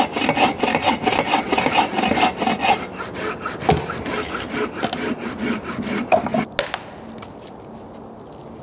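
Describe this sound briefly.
Bow saw cutting through a dead log for firewood.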